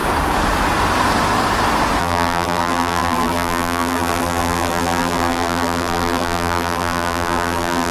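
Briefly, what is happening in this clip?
Distant vehicle noise.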